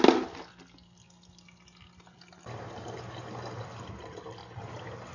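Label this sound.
water tap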